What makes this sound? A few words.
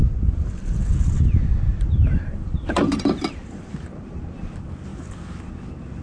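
wind noise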